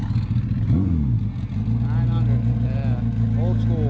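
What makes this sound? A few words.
motorcycle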